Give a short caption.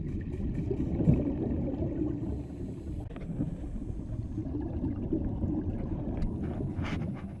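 Scuba regulator breathing heard underwater.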